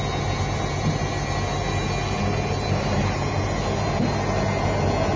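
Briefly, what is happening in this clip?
Front-loading Indesit washing machine running a wash cycle: a steady motor hum as the drum turns the load.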